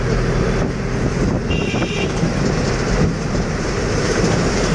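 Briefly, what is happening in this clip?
Moving bus heard from inside: steady engine and road noise.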